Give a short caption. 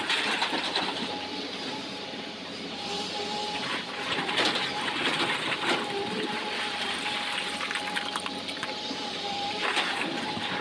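SANY excavator running under load, its engine and hydraulics droning with a steady whine, while the bucket digs through blasted quarry rock. Rock clattering and scraping against the steel bucket.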